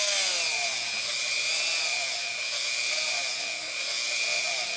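Dremel rotary tool running at high speed with a felt polishing wheel pressed into a bar of white polishing compound, loading the felt. A steady high whine, its lower tones wavering up and down.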